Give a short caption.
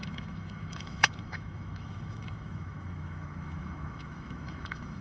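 Steady low rumble of a running vehicle.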